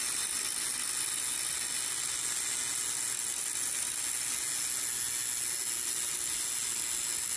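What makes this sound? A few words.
machinery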